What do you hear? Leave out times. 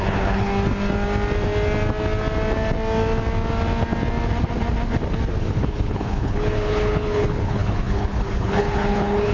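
Spec Miata race car's four-cylinder engine heard from inside the cockpit, running hard at racing speed over steady wind and road noise.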